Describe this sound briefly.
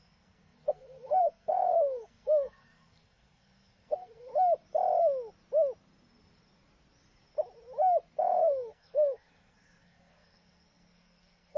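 Spotted dove cooing.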